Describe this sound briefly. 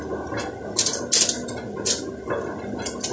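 Metal spoon clicking and scraping as egg-mayonnaise filling is scooped from a glass bowl and spread onto bread, a dozen or so sharp clicks scattered through.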